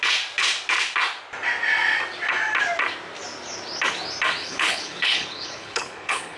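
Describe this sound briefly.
Hammer driving nails into wooden slats.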